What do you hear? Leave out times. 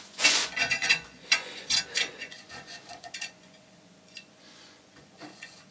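Hand work marking out a steel plate on a wooden workbench: felt-tip marker strokes and scraping along a steel rule, light clicks of metal tools, and two heavier knocks as the plate or a tool is set down on the bench.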